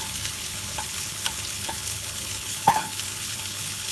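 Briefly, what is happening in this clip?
Chicken, onions and red peppers frying in oil in a paella pan: a steady sizzle, with a wooden spoon stirring and scraping through them.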